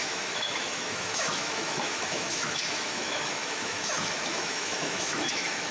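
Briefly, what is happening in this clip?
Automatic rotary pickle filling machine running: a steady whirring hiss of motors and conveyor.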